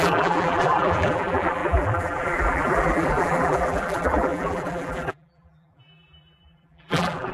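A 203 mm 2S7 Pion self-propelled gun firing: a sharp, loud blast followed by a long rolling rumble that fades over about five seconds before cutting off. Near the end, a second short blast of a gun firing.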